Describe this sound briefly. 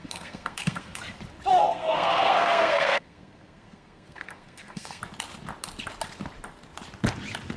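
Table tennis ball clicking off bats and table in quick, irregular strokes during rallies.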